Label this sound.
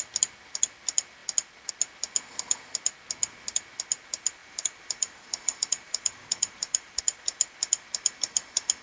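clicking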